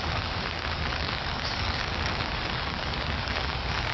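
Rain falling on a pond's open water: a steady hiss dotted with the ticks of single drops, over a low rumble.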